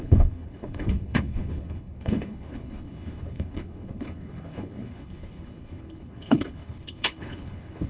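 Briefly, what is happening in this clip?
Scattered clicks, knocks and small rattles of a pilot handling things in a light-aircraft cockpit (harness buckles, panel controls, headset) over a low steady rumble, with the engine not running.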